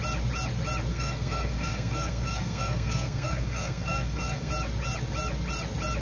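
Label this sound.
laser engraver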